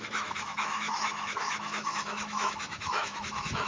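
Pit bull panting hard, fast and even, several breaths a second.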